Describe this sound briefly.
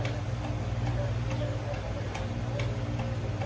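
Steady low hum with a regular light ticking running through it.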